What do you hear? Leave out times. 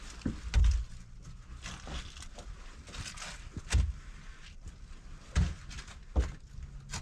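Loose rocks being picked up and tossed aside by hand, knocking against stone about a dozen times at irregular intervals, with gravel scraping and crunching in between.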